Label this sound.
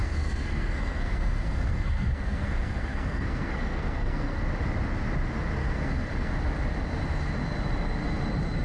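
tram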